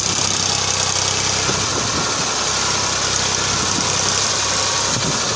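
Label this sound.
tractor engine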